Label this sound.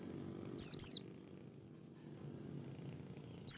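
white-eye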